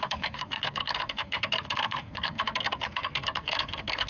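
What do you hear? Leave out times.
Fast typing on a computer keyboard.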